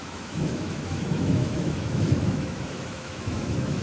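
Steady rain hiss with a long, low rumble of thunder that builds about half a second in, swells twice and fades away near the end.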